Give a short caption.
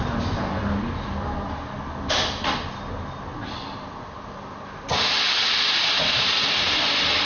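1984 von Roll underground funicular car running in its tunnel and pulling into the upper station.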